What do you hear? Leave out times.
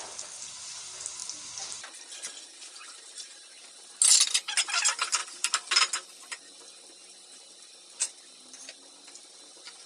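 Sliced onions sizzling as they fry in oil in a metal pot, broken by several bursts of a metal slotted ladle scraping and clattering against the pot as the onions are stirred.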